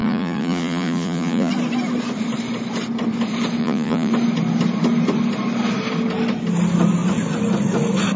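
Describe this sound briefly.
Oxy-fuel cutting torch hissing steadily as its flame cuts through steel plate, over a steady low hum.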